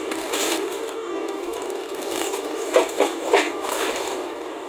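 Clear plastic bag crinkling as the plastic vitamin bottles inside it are handled. There is a sharp knock about three seconds in and two lighter ones just after.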